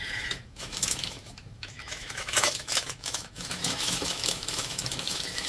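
Plastic packaging crinkling and rustling as packs of earrings are handled and sorted, in irregular spells with sharper crackles.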